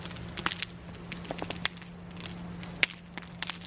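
Fire crackling, with irregular sharp pops, over a faint steady low hum.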